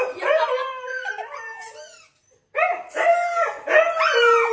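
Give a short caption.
An Alaskan malamute howling in long, wavering yowls whose pitch slides up and down, in two long stretches with a short break between them.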